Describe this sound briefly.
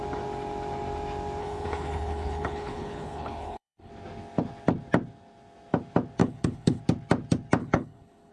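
Steady mechanical hum with two constant tones.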